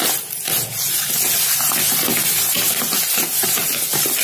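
A spoon stirring mashed ripe banana and sugar in a bowl, with irregular clicks and scrapes as it knocks against the bowl.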